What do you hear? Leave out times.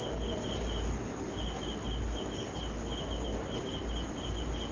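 Insects chirping: short trains of rapid, high-pitched pulses that repeat with brief gaps, over a steady high-pitched tone.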